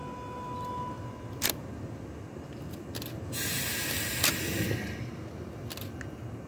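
Kintetsu train at a station platform, with a low rumble throughout and a short steady beep near the start. Several sharp camera-shutter clicks come from the photographers on the platform. A burst of air hiss from the train comes about three and a half seconds in.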